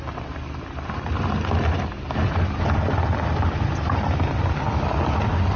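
Volkswagen SUV's engine working hard at low speed as its tyres crunch and scrabble over loose gravel and stones on a steep rutted track. The engine rumble grows louder from about a second in, with many small stone clicks and crackles over it.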